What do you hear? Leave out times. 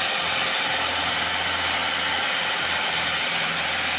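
Tractor diesel engine pulling a heavily loaded trailer through soft ground.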